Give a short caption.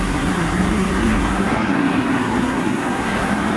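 Front-loading garbage truck's diesel engine revving hard to drive the hydraulic front arms as they lift a bin over the cab and dump it.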